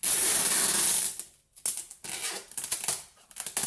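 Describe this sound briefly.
A cardboard parcel being handled and sealed with brown packing tape: scattered rustles, scrapes and knocks of cardboard.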